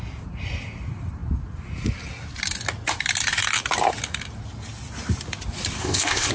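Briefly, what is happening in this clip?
Aerosol spray paint can hissing as it coats a car muffler.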